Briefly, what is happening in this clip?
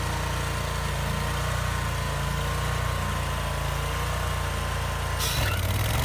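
Vermeer stump grinder's engine running steadily at working speed as the machine grinds a stump.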